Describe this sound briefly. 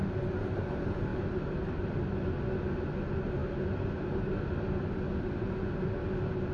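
Steady hum inside a passenger train carriage standing still.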